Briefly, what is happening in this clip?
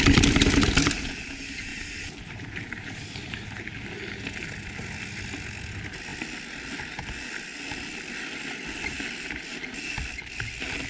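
Mountain bike being ridden over forest dirt and a gravel road: steady tyre and rolling noise with the rattle of the bike.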